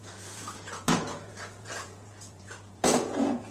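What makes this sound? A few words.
plastic wrappers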